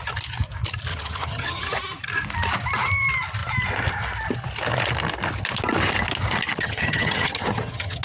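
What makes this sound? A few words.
rooster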